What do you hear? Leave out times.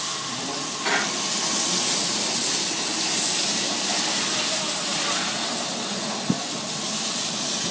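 Wooden ship's launching cradle sliding down the slipway rails.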